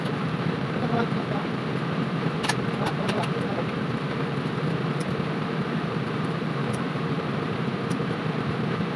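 Steady rumbling noise of a commercial kitchen, with a few sharp metallic clicks and taps from hand tools working on the gas piping under a wok burner range, and a louder sharp click right at the end.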